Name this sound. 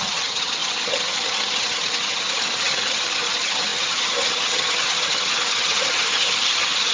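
frying food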